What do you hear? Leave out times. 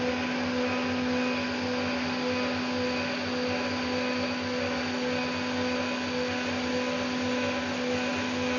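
CNC milling machine spindle running at speed, a steady whine made of several constant tones over an even hiss, while a small thread mill cuts a thread in a metal block.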